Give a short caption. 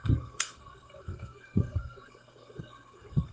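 Handling noise as coins are picked up and turned over by hand.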